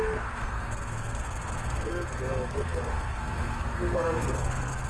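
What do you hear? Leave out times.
A steady low rumble of outdoor background noise throughout, with a few short, soft voice sounds now and then.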